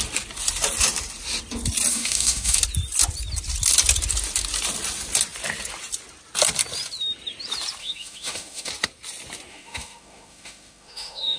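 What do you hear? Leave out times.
Dry twigs and branches crackling and snapping as they are gathered and pushed against a pickup's tyre.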